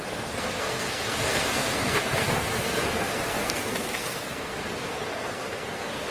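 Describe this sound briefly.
Large ocean waves breaking in heavy surf.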